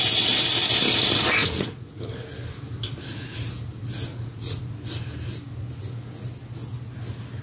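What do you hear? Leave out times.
Eclipse Red Ring safety razor scraping through lathered stubble in runs of short, quick strokes.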